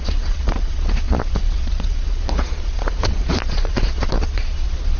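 Light, irregular computer keyboard and mouse clicks, a dozen or so sharp taps, over a steady low electrical hum.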